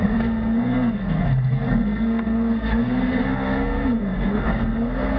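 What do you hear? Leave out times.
Polaris RZR XP 1000's parallel-twin engine at racing speed, heard from inside the open cab: held at high revs under throttle, its pitch dropping sharply and climbing back again about a dozen times as the throttle is lifted and reapplied.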